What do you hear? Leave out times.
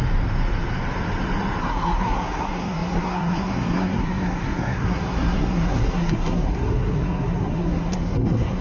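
Car engine and road noise heard from inside the cabin while driving.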